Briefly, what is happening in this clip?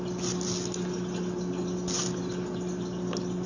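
A few soft rustles and light clicks as multimeter test-lead probes are handled and set against the terminals of a motor start capacitor, over a steady low hum.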